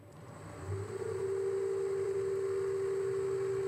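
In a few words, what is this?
lathe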